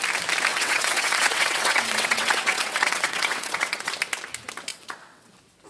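Audience applauding, a dense patter of many hands clapping that dies away about five seconds in.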